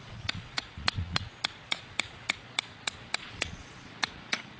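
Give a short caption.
Small hammer driving a tent stake into the ground to peg down a tarp corner.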